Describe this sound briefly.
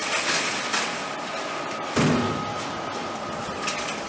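Shopping cart clattering through a shop's entrance.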